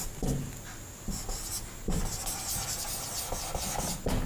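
Whiteboard marker writing letters on a whiteboard: light scratchy strokes, with a few sharper ticks as the tip meets the board.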